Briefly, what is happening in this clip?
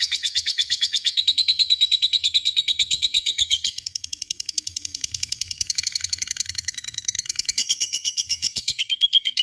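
Lovebird ngekek: a long, fast chatter of sharp repeated chirps.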